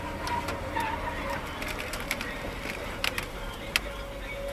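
Steady engine and road rumble heard inside a moving vehicle's cab, with a faint steady tone and a handful of sharp clicks or rattles, the loudest near the end.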